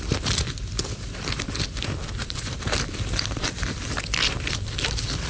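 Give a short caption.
Irregular crunching and crackling of ground debris being disturbed.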